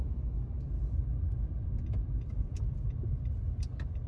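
Car driving, heard from inside the cabin: a steady low road and engine rumble, with a few sharp clicks in the second half.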